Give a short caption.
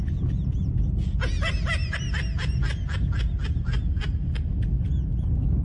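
Steady road and engine rumble inside a moving car's cabin.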